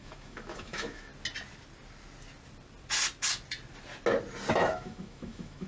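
Two short hisses of an aerosol can of brake cleaner spraying onto a rag, about two and a half seconds in, followed by two loud knocks. Light rubbing of a shop rag over the ignition wires runs underneath.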